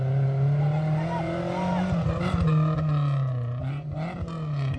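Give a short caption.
Maruti Gypsy engine revving hard under load on a mud off-road course, its pitch repeatedly rising and falling.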